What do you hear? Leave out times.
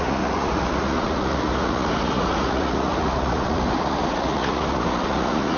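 Steady rush of a shallow, fast river running over rocks, with an uneven low rumble of wind on the microphone.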